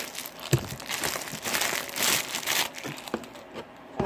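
Hands squishing and stretching wet jiggly slime, a dense sticky crackling and popping for about three seconds, then quieter, with a sharp snap near the end.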